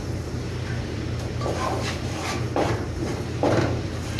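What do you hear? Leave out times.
Wooden spoon stirring thick semolina halwa in a non-stick pot, scraping and knocking against the pot several times at uneven intervals. The halwa is cooked through, with the oil separating out.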